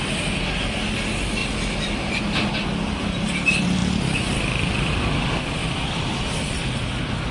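Busy road traffic passing: motor scooters, cars and trucks driving by with engines running and tyre noise, a little louder around the middle.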